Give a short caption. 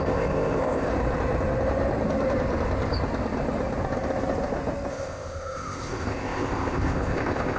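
CAT 953K track loader working, its diesel engine running hard under load with a wavering whine that rises and falls as the machine moves.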